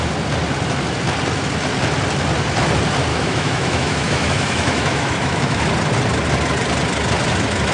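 Car engine running low and steady as the car rolls slowly along the street and pulls up, with a short sharp knock near the end.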